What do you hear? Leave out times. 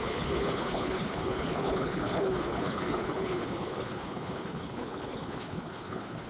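Loaded Mitsubishi Fuso Canter light truck passing on a gravel road.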